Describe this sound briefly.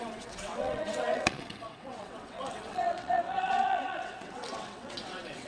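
Men's voices calling out "Allahu akbar" in long, drawn-out, overlapping cries, over and over. Scattered sharp knocks and bangs sound through the calls.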